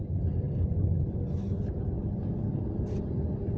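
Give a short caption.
Small car's engine and road noise heard from inside the cabin while driving, a steady low rumble.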